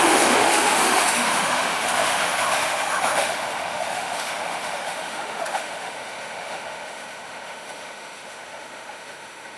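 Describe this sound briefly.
Diesel-hauled passenger train passing at speed, its locomotive working at full throttle, with the carriage wheels clattering over the rail joints.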